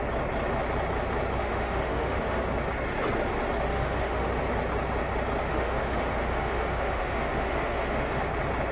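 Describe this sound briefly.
Heavy truck engine running steadily.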